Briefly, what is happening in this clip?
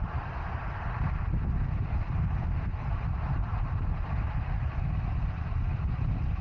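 Motor traffic passing on a busy highway, heard from a moving bicycle, with steady wind rumble on the camera's microphone.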